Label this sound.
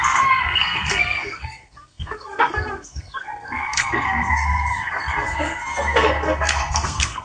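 chicken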